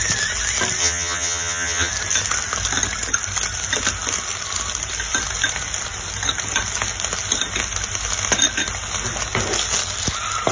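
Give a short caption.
Chopped onions sizzling in oil in a nonstick pan, with a wooden spoon scraping and tapping against the pan as peeled boiled eggs are stirred and rolled through them.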